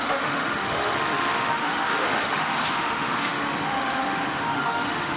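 Steady, loud workshop background noise, a continuous mechanical rush with a faint hum, and a few light clicks in the middle.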